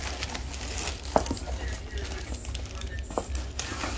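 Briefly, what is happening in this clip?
Crinkling and rustling of a rolled diamond painting canvas being unrolled and handled.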